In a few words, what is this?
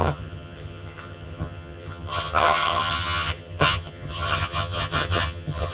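brush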